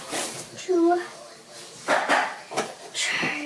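A girl's voice making a few short unworded vocal sounds, mixed with rustling and movement noise close to the microphone.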